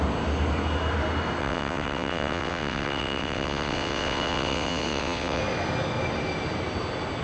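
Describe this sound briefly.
Steady rushing noise in a model railway exhibition hall.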